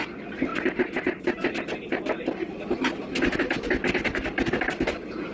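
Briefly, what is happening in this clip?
Knife chopping an onion on a cutting board, a run of irregular sharp knocks.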